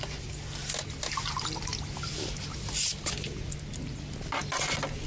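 Water splashing and dripping as a mirror carp is brought into a landing net and the net is lifted from the lake. There are short sharp splashes about a second in, around three seconds in, and a cluster near the end.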